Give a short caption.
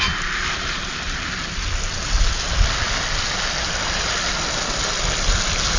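Water from a watering can's sprinkler rose showering onto the soil of potted seedlings and plastic nursery bags: a steady hiss and patter.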